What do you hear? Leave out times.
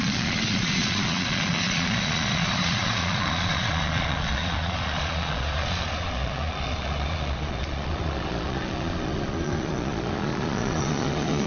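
Boeing 767-200 freighter's twin General Electric CF6 turbofans at takeoff power as the jet rolls, lifts off and climbs away.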